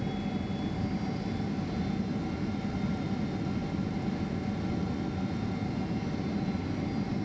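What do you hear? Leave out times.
Steady cabin noise in the forward cabin of a Boeing 767-300 airliner descending on approach: a low, even rumble of engines and airflow with faint steady whining tones over it.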